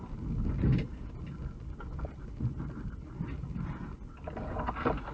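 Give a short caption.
UAZ-2206 van driving over a rough forest dirt track, heard from inside the cab: the engine runs under a steady rumble, broken by frequent knocks and rattles from the body as it bumps over ruts.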